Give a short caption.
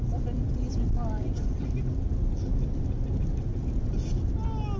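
Steady, loud road and engine noise inside a car cabin at highway speed, with faint scattered voice fragments over it.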